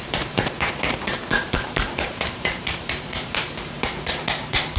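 A hand giving soft, quick knocking taps along the other arm in self-massage, a faint, even run of about five light taps a second.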